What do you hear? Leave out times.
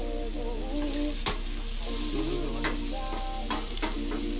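Food frying and sizzling in a pan over a high flame while it is stirred.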